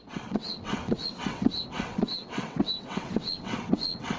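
Foot-operated bellows air pump being stepped on over and over, about two strokes a second. Each stroke is a wheezing rush of air with a short, high whistle.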